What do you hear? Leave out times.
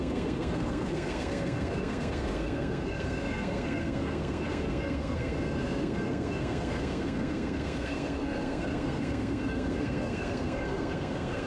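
Freight train of autorack cars rolling steadily past a grade crossing: a continuous rumble and clatter of steel wheels on rail.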